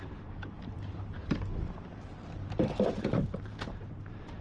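A cluster of sharp knocks and thumps, loudest about three seconds in, over a steady low hum.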